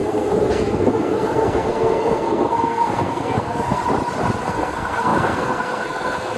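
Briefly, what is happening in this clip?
Mumbai suburban electric local train running, heard from its open doorway.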